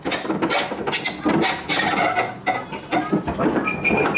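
A wrench working the rusty door-hinge bolts of an old truck cab: irregular metal clicks and knocks, with a few short high-pitched squeaks a little after three and a half seconds in as the door moves.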